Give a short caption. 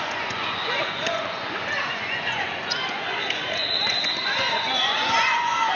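Basketball being dribbled on a hardwood court, with sneakers giving short high squeaks several times, under the indistinct chatter of many voices in a large hall.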